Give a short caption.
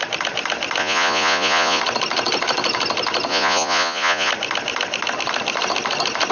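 Miniature 2.22 cubic inch bar-stock hit-and-miss engine running steadily.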